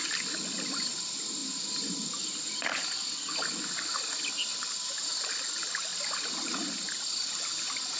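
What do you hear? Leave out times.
Pond water sloshing and splashing irregularly as a person wades through the shallows and feels along the muddy bottom with her hands, over a steady high insect buzz.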